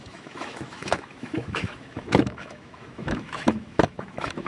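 Irregular knocks and clunks with water splashing, from an inflatable dinghy jostling against the side of a sailboat while it is held alongside in choppy water.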